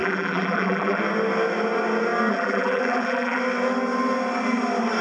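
Several four-cylinder Dash-class stock cars racing at speed. Their engines overlap in a continuous drone whose pitch gently rises and falls.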